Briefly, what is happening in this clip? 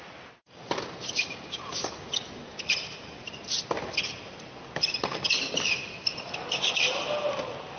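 Hard-court tennis rally: sharp racket-on-ball strikes and ball bounces with sneakers squeaking on the court, over crowd murmur.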